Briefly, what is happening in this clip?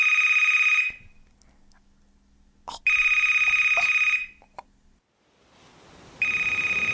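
Telephone ringing unanswered.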